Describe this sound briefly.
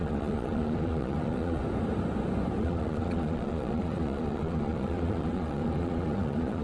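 Steady rushing hum of a running car heard inside its cabin, the climate fan and engine running without change. A few faint ticks come from the trading cards being handled.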